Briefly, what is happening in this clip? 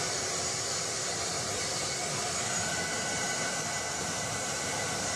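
Shop vacuum running steadily, sucking lint out of a dryer vent pipe.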